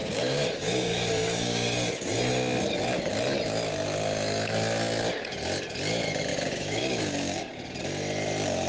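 Two-stroke enduro dirt bike engine revving hard in repeated bursts, its pitch climbing and falling again and again as the bike is worked up a steep climb. A loud sharp knock just after the start.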